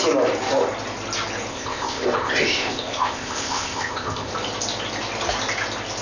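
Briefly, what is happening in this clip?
Whey trickling and splashing as fresh sheep's-milk curd is squeezed by hand into plastic cheese moulds, with occasional sharp knocks of hands and moulds on the table.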